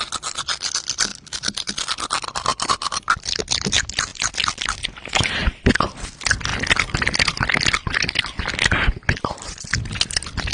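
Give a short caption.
Close-up ASMR trigger sounds right at an ear-shaped microphone: a dense, unbroken run of crackly clicks and rubbing.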